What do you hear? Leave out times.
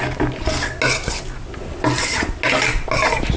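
Metal spoon stirring and scraping thick pakora batter in a bowl: faint, irregular clinks and scrapes of spoon on bowl.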